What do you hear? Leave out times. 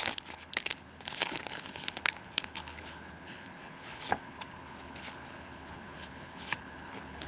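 Foil trading-card booster pack being torn open and crinkled.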